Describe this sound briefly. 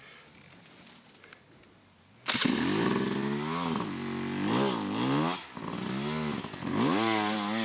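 Dirt bike engine revving hard in repeated bursts.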